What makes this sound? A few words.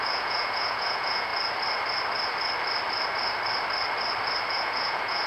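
cricket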